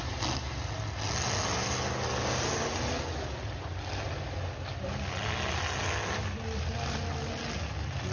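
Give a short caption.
Demolition derby cars' engines running and revving, over a heavy, steady low rumble.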